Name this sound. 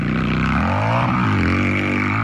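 motorcycle engine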